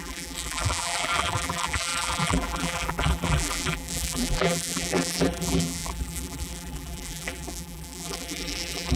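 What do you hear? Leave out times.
Plastic shrink-wrap being torn open and pulled off a Blu-ray case, crinkling and crackling, with scattered sharp snaps and taps as the case is handled.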